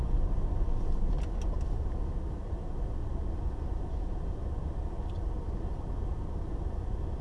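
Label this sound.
car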